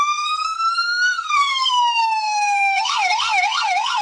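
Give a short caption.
A run of US fire truck and police car sirens, one pattern after another: steady blaring horn-like tones, a slow wail rising and falling, a fast warbling yelp, a stepped two-note hi-lo, and rapid pulsing. Several of the wails speed up into the yelp.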